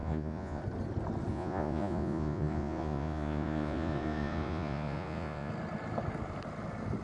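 Diesel engine of a double-decker bus driving off across a gravel yard, running steadily, with wind on the microphone. The sound fades out at the very end.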